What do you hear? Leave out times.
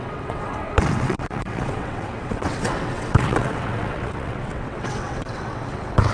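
Basketballs bouncing on a hard indoor court floor in a large gym: about seven sharp single thuds, spaced irregularly and some coming in quick pairs.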